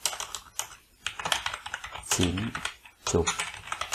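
Typing on a computer keyboard: a quick, irregular run of key clicks as a line of text is entered.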